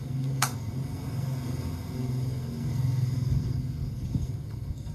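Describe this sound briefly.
Steady low hum of an idling engine, with a few sharp clicks as the camera cable and plastic wiring clips are handled.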